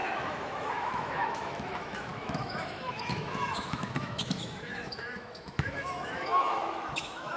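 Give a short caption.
Live game sound in a gym: a basketball dribbled on the hardwood floor, with players' and spectators' voices echoing through the hall.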